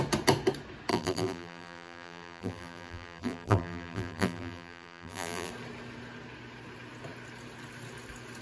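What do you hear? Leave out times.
Electrolux Turbo Economia 6 kg (LTD06) top-loading washing machine filling.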